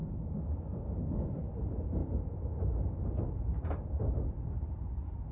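Hokuriku Shinkansen (E7/W7 series) train running at speed, heard from inside the passenger car: a steady low rumble, with a few faint clicks about three and a half seconds in.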